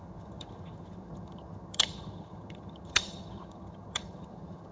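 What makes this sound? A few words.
campfire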